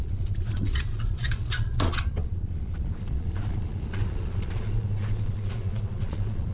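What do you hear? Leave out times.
Pickup truck engine idling steadily while hounds are loaded into a metal dog box on the truck bed, with repeated clanks, clicks and rattles of the box's doors and latches.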